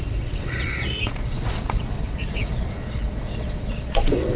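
Motorcycle ignition key switched on with a single sharp click about four seconds in, followed by a steady low hum as the bike powers up. Before that there is only faint outdoor background with a few faint bird chirps.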